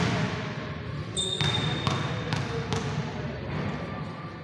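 Basketball bouncing on an indoor court floor: one bounce at the start, then four dribbles about half a second apart in the middle, and a louder sharp knock near the end.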